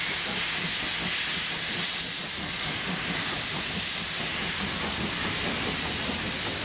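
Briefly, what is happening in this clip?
Class 01 steam locomotives working hard with a train.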